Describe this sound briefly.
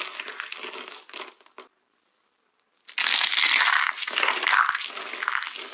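Dry carved soap shapes and soap flakes crushed and crumbled by hand: dense crackling and crunching, in five stretches broken by short silences.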